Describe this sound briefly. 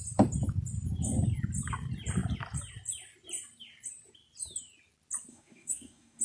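Birds chirping and calling in riverside woods, with a high, quickly repeated chirp. Low rumbles and a few knocks run underneath.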